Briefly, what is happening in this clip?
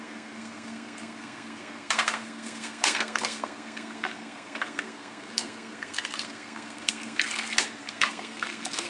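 Eggs are cracked on the rim of a stainless steel pan with sharp separate taps. In the later part, liquid is poured from a plastic bottle and splashes and fizzes into the pan. A steady low hum runs underneath.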